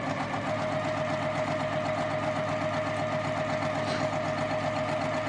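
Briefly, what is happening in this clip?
Electric sewing machine stitching a seam through quilt fabric at a steady speed, with a steady motor whine.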